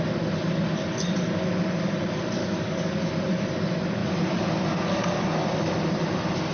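A steady low mechanical hum with a few faint clicks scattered over it.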